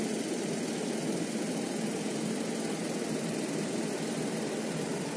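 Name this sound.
tractor engine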